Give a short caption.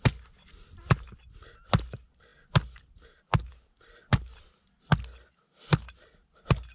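Hatchet blows chopping through a snapping turtle's neck to cut off its head.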